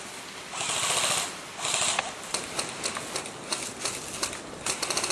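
Airsoft electric guns firing: scattered single sharp cracks, then, about a second before the end, a steady rapid burst of full-auto fire at around a dozen shots a second. Two brief rustling rushes come before the shooting.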